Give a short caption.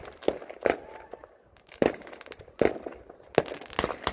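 Aerial fireworks going off, a steady string of bangs and crackling bursts, at times in quick dense volleys.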